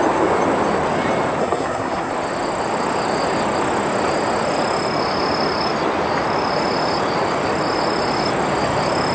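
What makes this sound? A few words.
insect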